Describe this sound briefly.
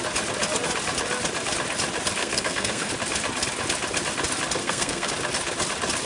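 Several old stationary kerosene engines running together, a dense, rapid and steady clatter of firing and ticking valve gear.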